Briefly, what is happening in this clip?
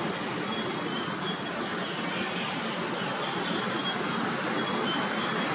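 Steady high-pitched insect chorus.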